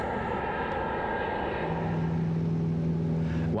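Jet airliner flying past, its engines making a broad rushing noise with a steady whine that fades over the first couple of seconds. From about halfway a steady low engine drone takes over.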